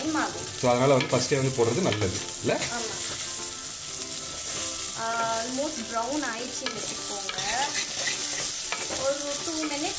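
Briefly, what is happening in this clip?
Potato sticks and onions frying in oil in a clay pot, a steady sizzle, while a steel ladle stirs and scrapes through them.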